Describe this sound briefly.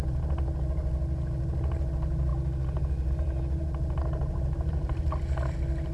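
Small outboard motor on a fishing kayak running steadily at slow trolling speed, a constant low drone with a steady hum, with scattered light knocks and clicks.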